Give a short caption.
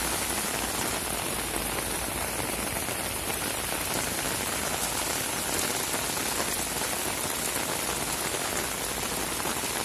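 Heavy rain pouring steadily onto a flooded street.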